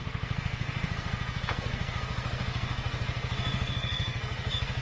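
Motorcycle engine idling with a steady, rapid, even pulse, and a single faint click about a second in.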